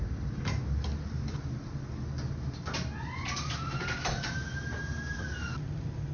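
Metal clanks of tongs and a wire grill basket being handled at a commercial charcoal grill, over a steady low rumble. About two and a half seconds in, a high whine rises in pitch, holds, and cuts off suddenly about three seconds later.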